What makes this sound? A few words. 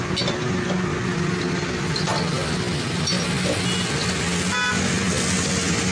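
spanner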